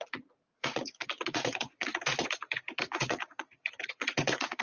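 Typing on a computer keyboard: a few keystrokes, a brief pause, then rapid continuous typing from about half a second in.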